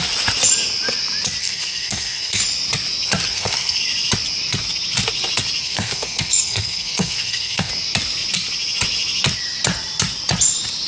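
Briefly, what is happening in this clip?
Blade chopping at bamboo.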